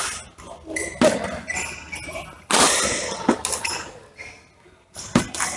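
Badminton doubles rally: about four sharp racket strikes on the shuttlecock, irregularly spaced, the loudest about two and a half seconds in, with faint voices between.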